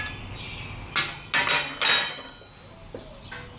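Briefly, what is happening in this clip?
Metal parts of a stainless steel stovetop coffee percolator (pot, basket and stem) being handled and set down: scattered clinks and clanks of metal on metal, a dozen or so separate knocks with pauses between.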